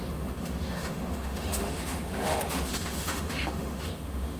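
Caged zebra finches and diamond doves calling: a few short chirps, two of them close together about three and a half seconds in, and a soft dove coo.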